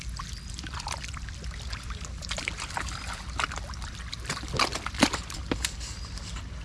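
Water splashing and dripping as a wet fishing net is hauled and handled in shallow water, with many small irregular clicks and one sharp knock about five seconds in, over a steady low rumble.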